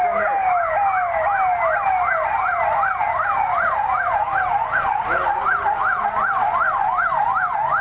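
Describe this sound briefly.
Police patrol vehicle sirens yelping.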